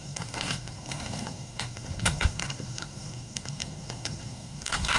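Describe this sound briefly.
Plastic layers of a 4-layer Super Square twisty puzzle clicking and clacking as it is turned by hand, in irregular runs of small clicks with a few louder snaps.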